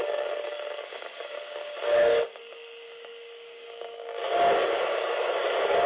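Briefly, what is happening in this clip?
Yaesu all-mode transceiver receiving in FM on the 2 m band while being tuned.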